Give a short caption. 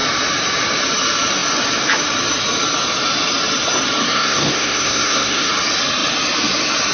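Tap water running steadily into a shallow plastic tub.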